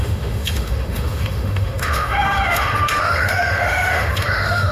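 Rooster crowing: one long crow that starts about two seconds in and lasts about three seconds.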